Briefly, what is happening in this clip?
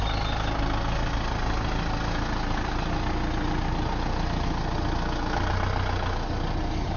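Kubota MU4501 tractor's four-cylinder diesel engine running steadily under load as it pulls a heavily loaded trolley.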